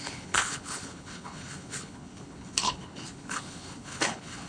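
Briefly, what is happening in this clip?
A few short, sharp clicks and taps as acrylic paint supplies are handled on the work table, over a faint steady hum.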